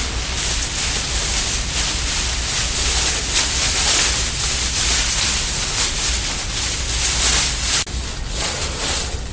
Simulation of leaves rustling. I needed a sound that didn't also include the wind/breeze because I prefer to layer different elements. When I found a dead plant in the basement of my apartment building, I took the opportunity to record some light rustling sounds.
Recorded on May 04, 2021.
Edited on May 09, 2021 to merge the best of the raw recording - there are gaps between each segment.
Zoom h4n Pro with the on-board X-Y mic.
bush, foliage, grass, leaf, leaves, rustle, rustling, tree, trees